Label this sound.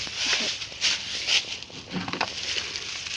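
footsteps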